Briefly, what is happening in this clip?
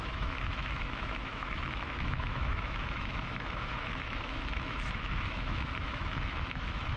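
Steady rushing wind and travel noise with a heavy low rumble, unbroken throughout, as of wind buffeting a microphone on the move.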